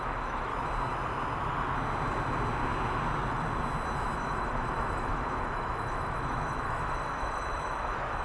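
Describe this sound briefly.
Jet engines of a British Airways Boeing 777 climbing out after take-off.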